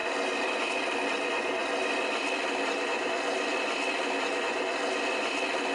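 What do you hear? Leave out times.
Steady whirring mechanical noise with a faint high whine, from a 1:14 scale RC Volvo F88 truck running on its stand.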